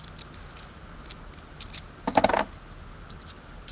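Kennedy half dollars clicking against one another as they are slid off a stack in the hand and turned over one at a time: scattered light clicks, with a short louder clatter a little past halfway and a few more clicks near the end.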